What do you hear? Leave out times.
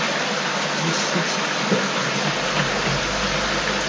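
Steady background machine noise from equipment running in the room, with a few light knocks of a plastic bottle and cap being handled while water is poured into a small test vial.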